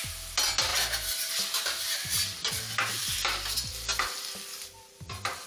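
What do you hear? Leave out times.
Sliced vegetables sizzling loudly on a hot steel flat-top hibachi griddle as a metal spatula stirs and turns them, with frequent clicks and scrapes of the spatula on the steel.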